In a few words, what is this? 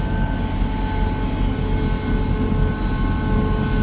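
helicopter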